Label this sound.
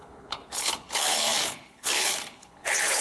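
cordless ratchet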